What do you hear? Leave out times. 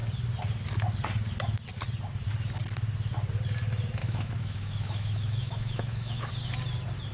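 A steady low hum with chickens clucking in the background, and faint clicks and crinkles of a plastic strip being wound around a grafted cassava stem.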